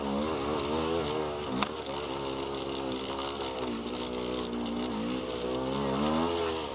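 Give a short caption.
Trail motorcycle engine revving up and down in a low gear on a rocky climb, its pitch rising and falling with the throttle. There are a couple of sharp knocks along the way.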